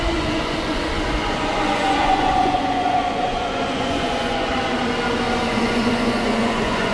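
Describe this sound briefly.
JR Central 313 series electric train pulling in and slowing down.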